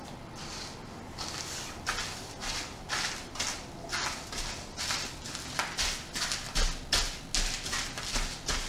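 Crushed Goldfish crackers crunching under the rubber soles of thong sandals as the feet step and grind on them, in a quickening rhythm of short crackles that grows louder. From about two-thirds through, each step also lands with a low thud.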